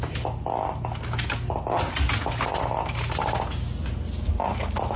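A dog making several short vocal sounds in a row, over a steady low hum.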